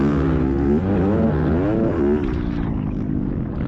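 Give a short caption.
Dirt bike engine revving hard as it is ridden round a motocross track, its pitch climbing and dropping again and again through shifts and corners.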